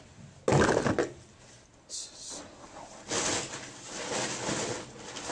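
A sharp click, then a loud crackling rustle lasting about half a second, followed by a brief hiss and a longer, softer rustling about two and a half seconds in.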